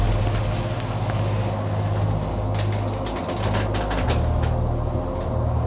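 Low, steady droning tones that shift to a new pitch about three and a half seconds in, with a few faint clicks: a suspense underscore drone.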